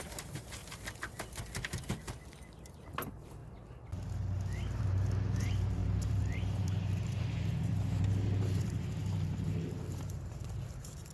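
Dry pea vines and plant debris crackle and rustle as they are handled. About three and a half seconds in, a low engine hum swells, holds steady and fades out near the end. A few short rising chirps sound over it.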